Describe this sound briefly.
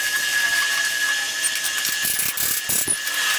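Stick welder arc crackling and sizzling steadily as steel tubing is welded, with many sharp pops and a steady high whine underneath.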